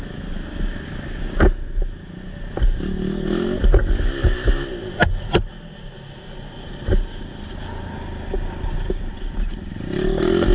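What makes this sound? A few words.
motorcycle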